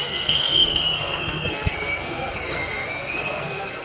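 A long, high-pitched squeal: one steady tone that glides slowly down in pitch in a couple of small steps over about five seconds, above a low background noise.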